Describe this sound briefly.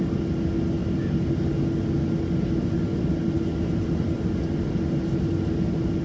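Boeing 737-700's CFM56-7B jet engines idling, heard inside the passenger cabin as a steady low drone with a constant hum.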